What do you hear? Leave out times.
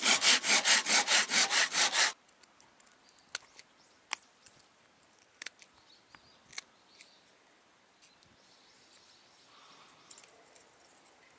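A hand saw cuts through a thin plywood strip in rapid, even back-and-forth strokes.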